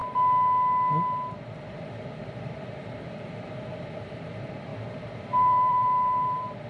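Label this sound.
car chime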